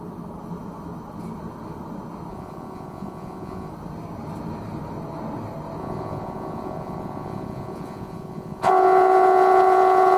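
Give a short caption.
Electric multiple unit (RegioPanter) running at speed, with steady rail and traction noise heard from inside the cab.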